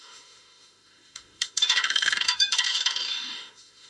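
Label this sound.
roulette ball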